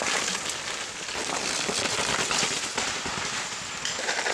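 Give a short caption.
Downhill mountain bikes passing one after another on a dirt trail: knobby tyres rushing and crackling over dirt and roots as the bikes rattle by, in a series of passes that cut off suddenly several times.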